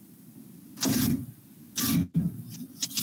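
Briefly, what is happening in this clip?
Whiteboard eraser rubbing across a whiteboard in short, uneven strokes, with scattered sharp knocks and taps against the board. The sound comes through a video-call microphone.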